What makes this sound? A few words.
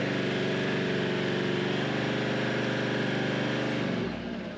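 ute engine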